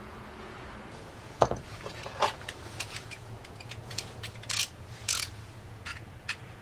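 A sharp knock about one and a half seconds in, then a run of irregular clicks and short scrapes from a snap-off utility knife's ratchet slider as its blade is pushed out.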